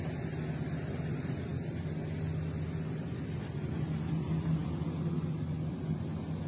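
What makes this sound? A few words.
logging truck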